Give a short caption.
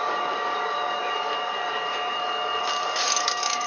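Mechanical bells of a Dutch level crossing ringing steadily as the barriers rise.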